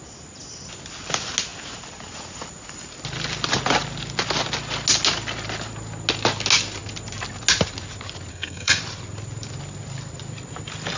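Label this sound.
footsteps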